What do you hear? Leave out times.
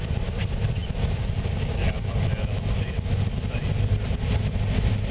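John Deere combine running steadily while harvesting standing corn, heard from inside the cab: a constant, unbroken engine and machinery drone.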